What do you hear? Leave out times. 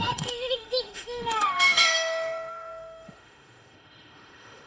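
High-pitched voice sounds with a few sharp clicks.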